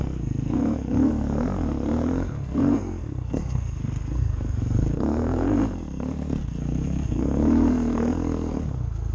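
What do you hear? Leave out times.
KTM EXC-F 350 enduro bike's single-cylinder four-stroke engine being ridden hard, revving up and falling back again and again with the throttle and gear changes, with the bike clattering over the rough trail.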